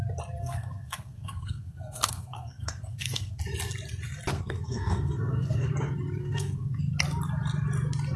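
Close-up chewing and crunching of crispy fried vegetable fritters (bakwan), with scattered sharp crackles and wet mouth smacks. A steady low hum runs underneath.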